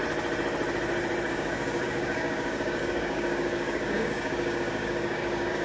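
Airway-clearance vest and its air-pulse generator running: a steady mechanical hum with a fast, even pulsing.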